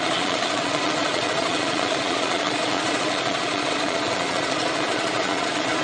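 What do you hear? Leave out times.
A machine tool's spindle running steadily at about 800 rpm, a continuous hum with a few held tones, while a piloted counterbore cuts an 8 mm recess into a cast iron plate.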